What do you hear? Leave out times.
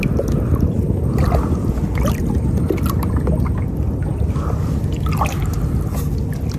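A small wooden canoe being paddled: the paddle blade stroking through the water and water lapping at the hull over a steady low rumble, with scattered light knocks on the boat.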